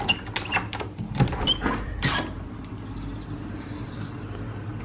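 A key turning in a door lock, with the keys on the ring jangling, then the door being opened: a run of clicks and knocks over the first couple of seconds. After that, only a steady low hum.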